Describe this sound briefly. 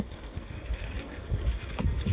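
Wind buffeting the microphone while riding a bicycle: low rumbling gusts that swell and fade, with scattered sharp clicks and rattles.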